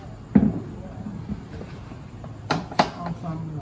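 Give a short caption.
A large aluminium cooking pot full of stew being handled and set down.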